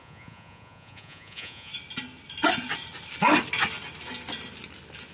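A dog jumping up against a metal railing gate at a rooster perched on it, with light scrabbling clicks and two short, sharp dog cries about two and a half and three and a half seconds in.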